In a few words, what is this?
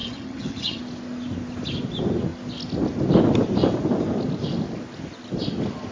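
bird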